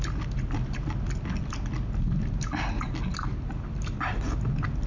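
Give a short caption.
A person chewing and slurping a long octopus tentacle coated in chili sauce: many short wet clicks and smacks throughout.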